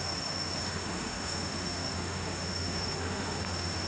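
A steady, high-pitched insect trill with a brief break a little past halfway, over a faint low hum.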